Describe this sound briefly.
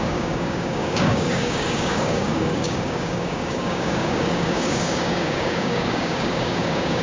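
Matsuura CUBLEX-42 five-axis mill-turn machine cutting a solid billet under coolant spray: a loud, steady wash of spray and cutting noise.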